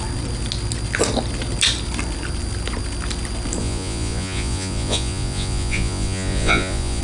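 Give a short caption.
Close-up sounds of a person eating boiled seafood (shrimp, crawfish and crab): wet chewing and squishing with scattered sharp clicks from the shells.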